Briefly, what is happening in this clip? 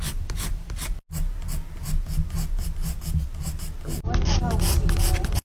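Coloured pencil scratching on sketchbook paper in quick, repeated short strokes as hair is shaded in, with two brief silent breaks.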